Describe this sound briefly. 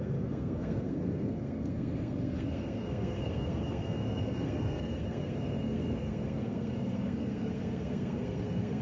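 Cabin noise of a CRJ-200 regional jet landing: steady roar of its rear-mounted GE CF34 turbofans and airflow.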